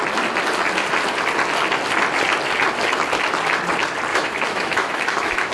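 Audience applauding steadily, a dense clapping of many hands at the end of an acceptance speech.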